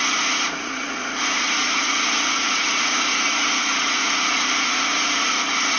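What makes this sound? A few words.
vacuum pump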